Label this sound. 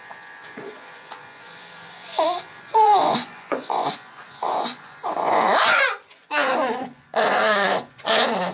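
dog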